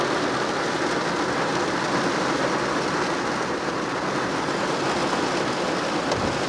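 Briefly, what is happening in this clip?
Heavy rain falling on a car's roof and windshield, heard from inside the car as a steady, even hiss.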